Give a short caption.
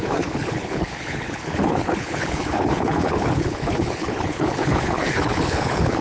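Storm surf crashing over and against a broken concrete seawall.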